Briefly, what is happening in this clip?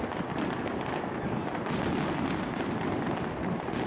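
Aerial fireworks shells bursting in a rapid, continuous barrage, bang after bang overlapping with no pause.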